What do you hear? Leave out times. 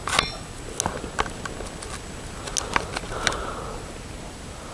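Handling noise from a handheld camera.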